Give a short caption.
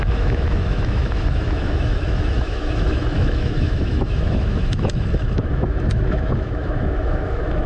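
Steady wind rushing over the microphone of a handlebar-mounted camera on a bicycle being ridden along a paved road, with road noise from the moving bike mixed in.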